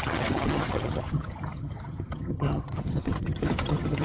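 Choppy sea water slapping and splashing against a kayak's hull, with wind rumbling on the microphone, a louder rush of splashing in the first second and scattered short knocks and clicks.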